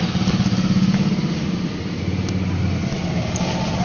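Low, steady hum of a running engine, dropping in pitch about halfway through.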